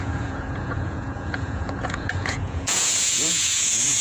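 A few light clicks and handling knocks, then about three seconds in a paint spray gun is triggered and gives a sudden, loud, steady hiss of compressed air and spray that keeps going.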